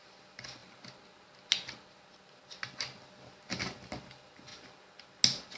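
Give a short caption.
Irregular light clicks and knocks of hard plastic on a wooden desk, about eight in all, as a USB hub and its cables are handled and moved.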